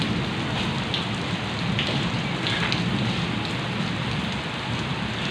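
Steady rain falling on a wet, flat yard, an even hiss with the odd nearer drop ticking; the sound cuts off abruptly near the end.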